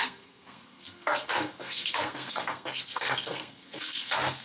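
A spoon stirring and scraping the hot oil tempering around a non-stick kadai, in quick repeated strokes about three a second, starting about a second in.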